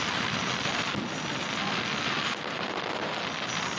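Aerial fireworks bursting. A single sharp bang comes about a second in, a quick cluster of crackling pops follows about two and a half seconds in, and another bang comes at the very end.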